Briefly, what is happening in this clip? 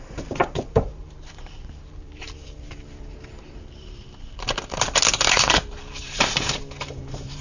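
Oracle cards being shuffled by hand.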